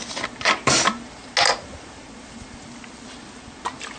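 A plastic bottle being handled and opened: a few short crackles and clicks of the plastic bottle and its screw cap about a second in, with fainter handling clicks near the end as the bottle is tipped against a cloth.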